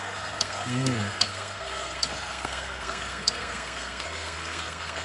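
Fish cake cubes sizzling in a thick sweet-and-sour sauce in a saucepan as they are stirred with a wooden utensil. A few light clicks of the utensil against the pan come through the steady sizzle.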